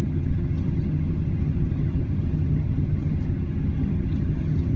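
Steady low roar of jet engine and airflow noise inside the cabin of a Boeing 737-800 descending on approach.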